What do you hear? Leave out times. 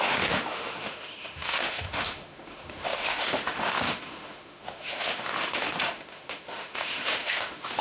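Stiff paper pages of a large picture book being turned and handled by a child's hands.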